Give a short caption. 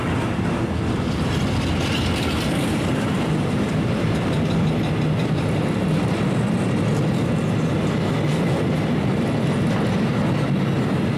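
Freight train wagons rolling past at close range: a loud, steady rumble of wheels on rail with the clickety-clack of wheelsets running over rail joints.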